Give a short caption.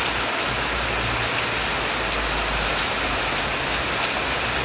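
Steady rain falling, an even hiss with sharp ticks of single drops striking close by now and then.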